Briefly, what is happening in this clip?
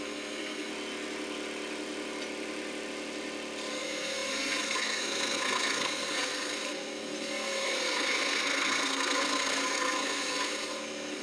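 Wood lathe running with a steady motor hum while a hand-held turning chisel cuts the spinning plum-wood blank, a scraping hiss over the hum.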